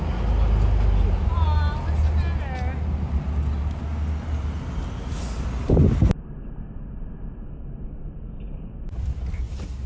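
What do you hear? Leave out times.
Low, steady rumble of a vehicle's engine and road noise heard from inside the cab, with faint wavering voices in the background.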